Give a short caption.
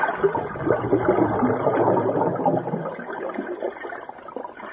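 Underwater pool sound heard through a submerged camera.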